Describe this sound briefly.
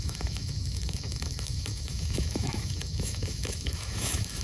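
Small twig campfire crackling, with irregular sharp pops and clicks. Dry sticks rustle and knock as they are pushed into the flames.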